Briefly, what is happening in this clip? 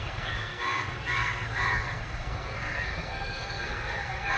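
Crows cawing repeatedly, short calls in loose groups.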